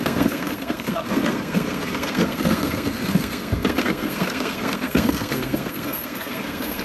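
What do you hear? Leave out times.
Dog sled running over packed snow behind a husky team: a continuous rushing, scraping noise from the runners and the ride, with scattered brief knocks.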